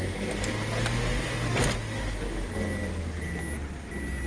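Toyota Noah engine and road noise heard inside the cabin while driving in D, a steady low hum at about 2,000 rpm. One sharp knock sounds a little under two seconds in.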